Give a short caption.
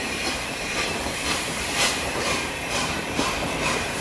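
Passenger train hauled by LNER A4 steam locomotive 60009, heard from an open carriage window: a steady running noise of the coaches on the rails.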